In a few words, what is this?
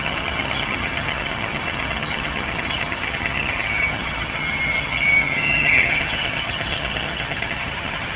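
truck engine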